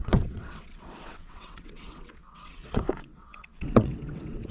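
A few hollow knocks and bumps on a plastic sit-on-top fishing kayak as the rod and paddle are handled, the loudest about four seconds in, over a steady high-pitched insect drone.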